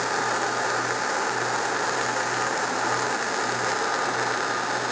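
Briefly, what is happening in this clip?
An ESAB Rebel 235 MIG welder running a spray-transfer arc on .045 wire at about 29 to 30 volts and 285 amps, a steady hiss.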